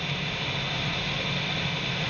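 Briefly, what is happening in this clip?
Steady rush of airflow around the canopy of a sailplane gliding in flight, with no engine.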